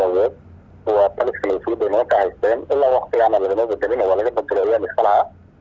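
Speech only: a man talking in Somali in steady phrases with short pauses, with a faint steady hum underneath.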